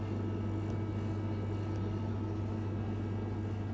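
Steady low electrical hum from snack and drinks vending machines, unchanging throughout.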